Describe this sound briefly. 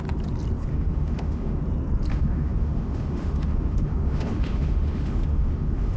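Steady low rumble of wind on the microphone at the water's edge, with a few faint light ticks.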